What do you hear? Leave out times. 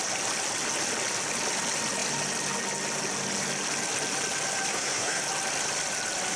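Small stream running over stones, a steady rush of water.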